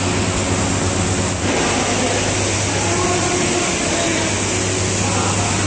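Steady workshop background noise: a constant low hum with a thin high whine and hiss, with a slight shift about a second in.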